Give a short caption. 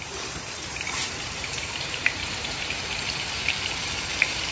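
Tofu frying in hot oil in a pan.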